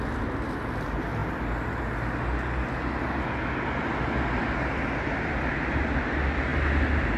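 Street traffic noise: a steady hum of road vehicles, growing a little louder with a deeper rumble near the end.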